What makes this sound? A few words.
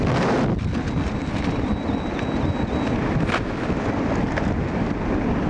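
wind noise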